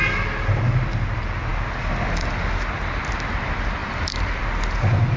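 Steady low rumble of traffic on the elevated highway deck overhead, swelling about half a second in and again near the end.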